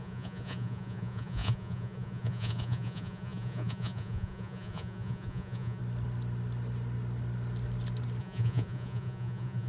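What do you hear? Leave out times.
Horsfield's tortoise biting and tearing a hand-held leafy green.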